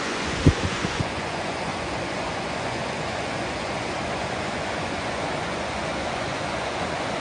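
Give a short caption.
Steady rushing of water flowing over rocks in a small forest stream.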